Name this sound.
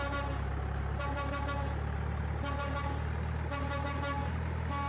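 truck horn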